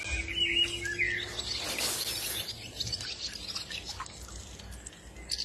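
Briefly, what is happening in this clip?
Ducklings peeping.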